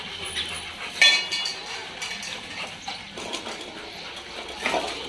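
Steel dog food bowls clanking and scraping on a tiled floor as dogs move among them and eat. One loud ringing clang comes about a second in, with scattered lighter clicks and knocks throughout.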